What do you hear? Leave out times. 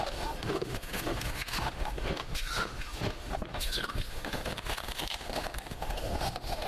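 Close-miked crunching and crackling of freezer frost being bitten and chewed, with some scraping, in a dense, continuous run.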